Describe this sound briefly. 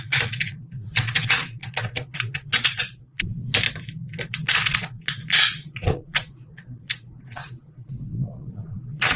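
Small magnetic balls clicking and snapping together as strips and sheets of them are pressed into place: many sharp, irregular clicks, with a few short sliding rustles. A steady low hum runs underneath.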